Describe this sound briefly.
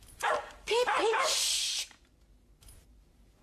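A dog barking in short bursts: a single bark.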